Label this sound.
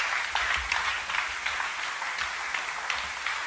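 applause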